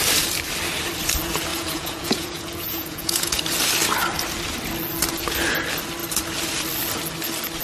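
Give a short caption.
Watercress being picked by hand: leaves rustling and crisp stems snapping off in the fingers.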